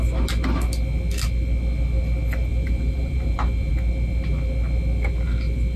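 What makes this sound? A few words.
bobblehead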